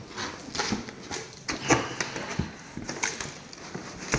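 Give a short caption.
Cardboard box flaps being opened and crumpled kraft packing paper being handled.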